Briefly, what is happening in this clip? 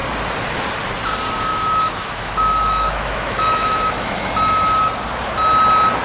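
Caterpillar wheeled excavator running.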